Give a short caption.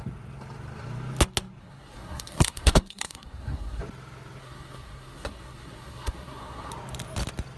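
Lexus SUV's engine running steadily at low speed while its tyre rolls over plastic toys and crushes them. Several sharp cracks and snaps of breaking plastic come in two clusters over the engine hum.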